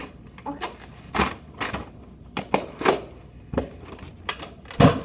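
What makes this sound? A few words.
toy blaster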